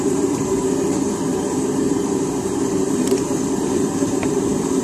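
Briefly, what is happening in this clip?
Propane forge burner running steadily.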